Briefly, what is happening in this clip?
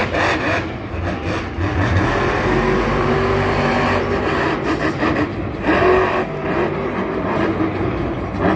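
Monster truck engines revving loudly, their pitch rising and falling several times.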